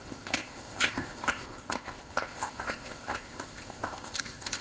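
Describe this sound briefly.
Close-miked chewing of a fried cheese ball: crisp crunches of the crumb coating and many sharp, wet mouth clicks.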